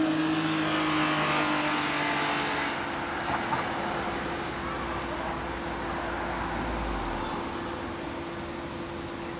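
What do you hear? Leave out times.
A car passing on the street.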